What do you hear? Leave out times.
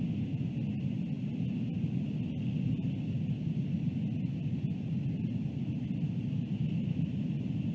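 Steady rushing wind noise on an outdoor camera microphone, with a constant high hiss above it and no distinct events.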